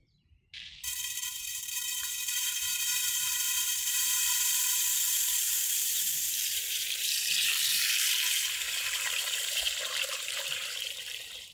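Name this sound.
knife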